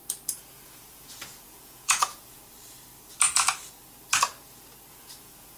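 Computer keyboard keystrokes in a few short clusters of sharp clicks, the loudest run of several keys about three seconds in.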